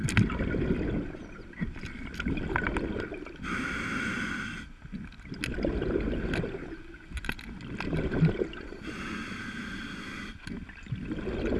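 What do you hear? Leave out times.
Scuba diver breathing through a regulator underwater.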